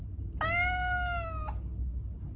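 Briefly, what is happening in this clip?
Domestic cat meowing repeatedly.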